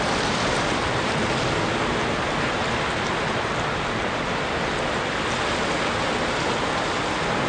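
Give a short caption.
Sea surf washing over a rocky shore: a steady, even rush of noise with no breaks.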